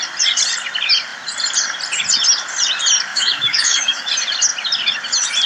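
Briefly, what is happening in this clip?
A chorus of many birds chirping and singing at once: dense, overlapping short calls over a steady hiss, as in a forest ambience.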